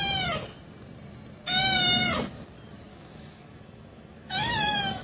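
A young cat meowing three times, about two and a half seconds apart. Each meow is high-pitched and drops in pitch as it ends.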